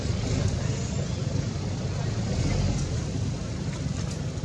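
Steady outdoor background noise: a low rumble under an even hiss, with a few faint ticks in the second half.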